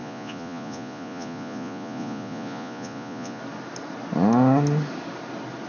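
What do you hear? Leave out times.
Light, irregular computer mouse clicks, about a dozen, as an image is selected and dragged into place.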